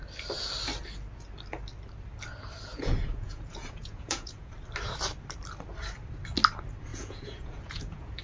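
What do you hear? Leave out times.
Close-up chewing of a mouthful of rice and vegetables eaten by hand, with many soft, irregular mouth clicks and smacks.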